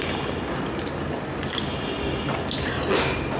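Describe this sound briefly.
Close-miked chewing of chocolate cake.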